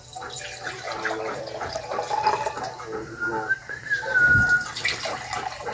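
Orange-juice iodine clock mixture poured back and forth between two glass lab beakers, splashing and trickling into the glass. A brief high tone rises and falls a little past the middle.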